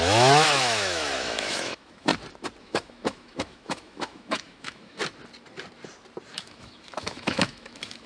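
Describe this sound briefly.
Chainsaw bucking a felled tree trunk.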